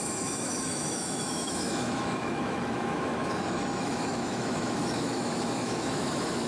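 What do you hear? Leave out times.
N700 series shinkansen pulling out of the platform and gathering speed past, a steady run of motor and wheel noise along the length of the train.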